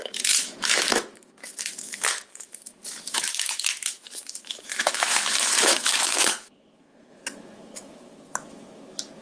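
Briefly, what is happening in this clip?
Clear plastic shrink-wrap being torn and crinkled off a phone box, in repeated rustling bursts with sharp crackles, along with the taps and scrapes of the box being handled.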